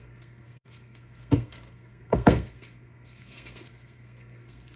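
Sharp knocks of craft tools and materials being handled on a worktable: one about one and a half seconds in, then two close together about a second later, over a low steady hum.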